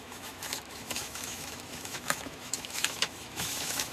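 Paper rustling and crinkling as a printed shipping label is handled, with a few light clicks and taps.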